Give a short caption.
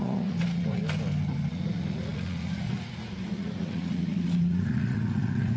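Off-road race truck's engine running hard on a dirt course, its pitch rising and falling with throttle and gear changes.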